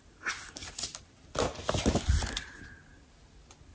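Pages being handled in a ring binder: a few soft rustles and clicks, then a cluster of louder knocks and rustles around the middle, after which it goes quiet.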